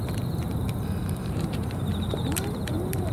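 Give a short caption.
Cats crunching dry kibble from plastic trays: scattered sharp clicks.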